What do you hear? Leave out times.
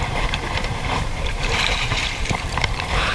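Water splashing as a hooked fish is scooped up in a landing net alongside a small aluminium boat.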